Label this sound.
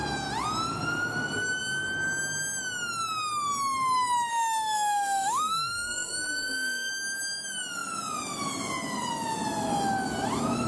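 ambulance siren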